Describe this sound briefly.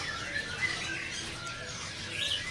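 Many caged songbirds chirping and whistling at once, with short calls overlapping over a steady background din.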